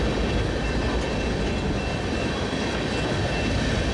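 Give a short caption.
Freight train of loaded coil cars rolling past: a continuous rumble of wheels on rail with a faint high wheel squeal.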